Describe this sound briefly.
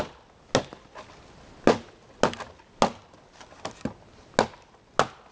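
Wetterlings large hunting axe chopping into a dry, barkless pole.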